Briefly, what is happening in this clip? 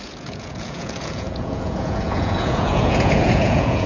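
A road vehicle passing.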